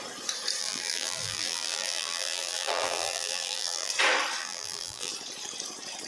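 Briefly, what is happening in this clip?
Cornflour slurry poured in a thin stream into hot sauce in a non-stick kadai.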